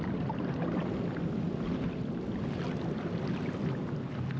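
Steady wind and water noise around a kayak on open water, with scattered light splashes and ticks. A faint low hum runs underneath and grows louder near the end.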